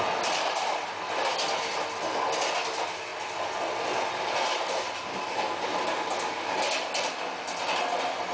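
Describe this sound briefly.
Running noise of a moving Indian Railways passenger coach heard inside its washroom: a loud, steady rumble and rush from the wheels and track, with scattered knocks and rattles.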